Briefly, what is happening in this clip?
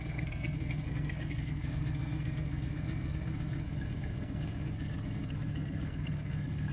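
1968 Chevrolet Camaro's 327 small-block V8 idling steadily.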